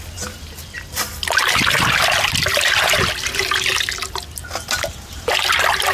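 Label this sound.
water splashing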